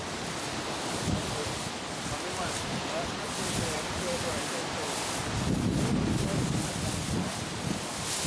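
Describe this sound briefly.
Lake waves washing steadily against shoreline rocks in the wind, with gusts buffeting the microphone in low rumbles.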